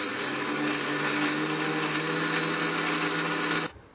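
Electric mixer grinder running at full speed, grinding Oreo biscuits into powder. A loud, steady motor whine starts suddenly and cuts off just under four seconds in.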